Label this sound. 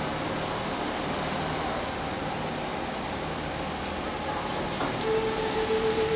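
sewing machine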